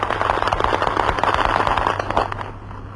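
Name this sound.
gunfire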